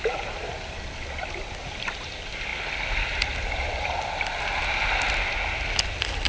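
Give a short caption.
Sea water heard underwater, just below the surface: a steady low rumble under a gurgling wash that swells and fades several times, with scattered faint clicks.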